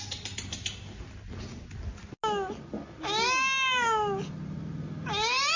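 Tabby cat meowing: a short call, then a long drawn-out meow that rises and falls in pitch, and another rising meow near the end.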